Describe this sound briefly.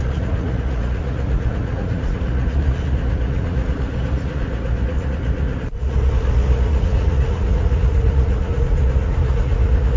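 Motorboat engine running steadily at low speed.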